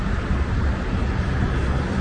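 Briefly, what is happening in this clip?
Street traffic: a steady low engine rumble with a hum that holds its pitch.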